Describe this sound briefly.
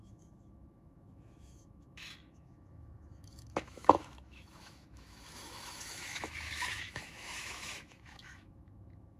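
Handling noise from fishing tackle on a tabletop: scraping and rubbing as braided line is pulled off a plastic spool and laid out beside steel hooks. A few sharp clicks.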